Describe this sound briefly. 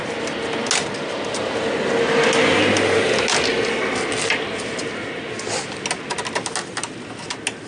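Screwdrivers prying plastic push clips out of an R56 Mini Cooper S's lower grille trim: scraping plastic and a string of small clicks.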